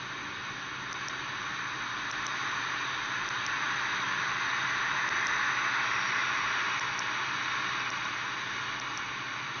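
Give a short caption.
FM radio kit's small loudspeaker hissing with static while tuned between stations.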